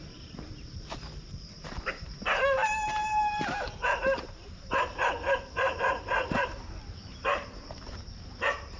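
A dog barking. One drawn-out howling cry about two and a half seconds in is followed by a quick run of barks, about three a second, then a few single barks.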